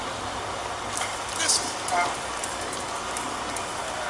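Indistinct voices of people in a room, with a brief spoken sound about halfway through, over a steady hiss of home-video tape noise.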